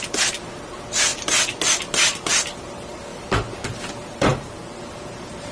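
Hands rubbing and scrunching through curly wig hair close to the microphone, a run of short rasping strokes, followed by two sharp knocks about a second apart, the second the loudest.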